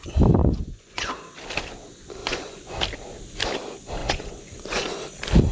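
Footsteps on dry soil scattered with twigs and dead leaves, a step about every half second or so, with a heavier thud near the end.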